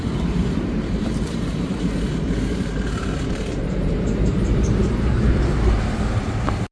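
Outdoor background noise: a steady low rumble with a light hiss above it, which cuts off abruptly near the end.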